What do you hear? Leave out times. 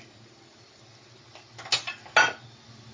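Cooking oil poured softly into a wok of annatto seeds.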